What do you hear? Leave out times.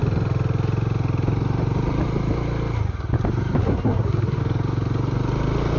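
Bajaj Dominar 250's single-cylinder engine comes in suddenly and runs steadily as the bike rides off across soft sand.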